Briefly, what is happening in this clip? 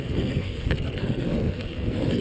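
Downhill mountain bike rattling over a rough dirt trail at speed: steady wind buffeting on the microphone with frequent knocks and clatter from the bike as it hits bumps.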